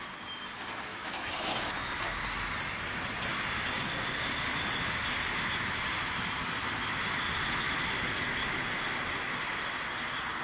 abladen von beladenen paletten mit elektrischem hubwagen und gabelstabler von einem lkw, mittags
soundmap nrw:
social ambiences, topographic fieldrecordings